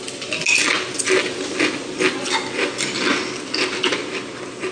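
A Pringles potato crisp bitten with one sharp crunch under a second in, then chewed with short crunches about twice a second.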